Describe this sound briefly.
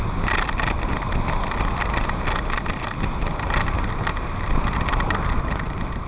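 Bicycle riding along a road in traffic: a steady rumble of wind and road noise on the microphone, broken by scattered short clicks and rattles, with car traffic around.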